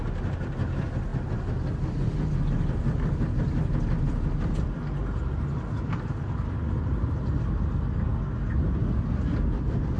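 Small boat's outboard motor running steadily under way through flood water: a loud, steady, low rumbling drone.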